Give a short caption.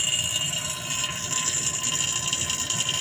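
Refrigerant vacuum pump running steadily with a high whine, evacuating an air conditioner's refrigerant lines through a manifold gauge set to draw out moisture.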